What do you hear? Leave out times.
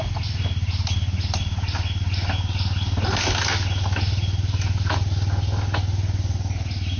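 Bajaj Pulsar NS160 motorcycle's single-cylinder engine running steadily with a low hum, its electric self-starter not working.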